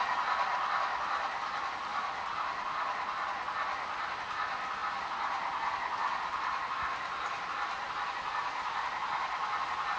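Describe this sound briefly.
Model railroad steam locomotive pulling a freight train of boxcars along the track, giving a steady running sound with no breaks.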